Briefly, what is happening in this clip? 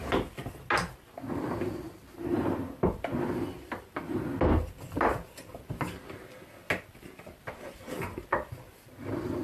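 Homemade birch plywood quick-release vise being worked by hand: wooden rubbing and sliding as the handle turns and the front jaw moves in and out, between irregular sharp wooden knocks and clunks.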